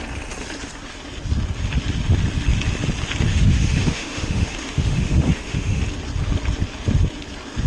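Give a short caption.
Mountain bike rolling along a singletrack trail, with wind buffeting the camera's microphone.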